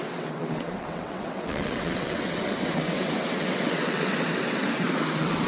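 Water rushing steadily over a small cascade in a rocky stream, growing slightly louder about two seconds in.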